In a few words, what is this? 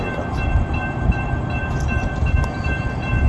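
crossing bell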